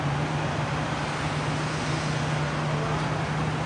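Steady engine hum with a constant low drone over street noise, holding the same level and pitch throughout.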